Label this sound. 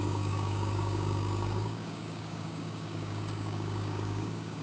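engine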